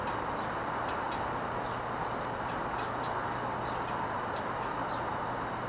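Steady wash of distant city traffic noise with a constant low hum under it, and scattered short, high chirps or ticks over the top.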